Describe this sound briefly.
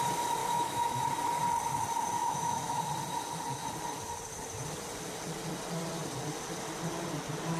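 Horizontal band sawmill running, its blade cutting lengthwise through a large hardwood log with a steady machine noise.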